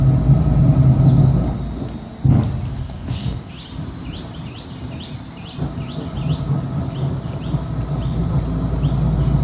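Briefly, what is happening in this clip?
Insects droning with a steady high whine along a jungle river.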